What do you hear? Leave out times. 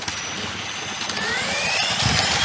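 Electric RC trucks on Tamiya TT-01 chassis running on the track.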